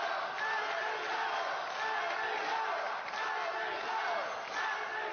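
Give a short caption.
Arena crowd at a pro wrestling match shouting and calling out, many voices overlapping in a steady din.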